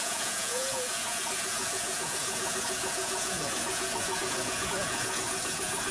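LNER Class A4 steam locomotive giving off a loud, steady hiss of escaping steam as it moves slowly away.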